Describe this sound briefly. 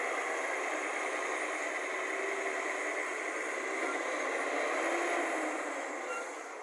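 Diesel engine of a loaded BharatBenz tipper truck running as the truck drives off over rough dirt.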